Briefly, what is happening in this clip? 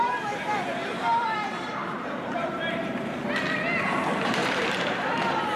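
Indistinct voices of spectators and players calling out during an ice hockey game, over skating and stick noise on the ice, with a few sharp knocks of sticks or puck.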